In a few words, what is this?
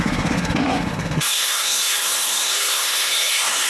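circular saw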